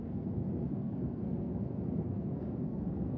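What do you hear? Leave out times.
Steady cabin noise of a jet airliner in cruise, heard at a window seat over the wing: an even, low rush of airflow and engines with no change in level.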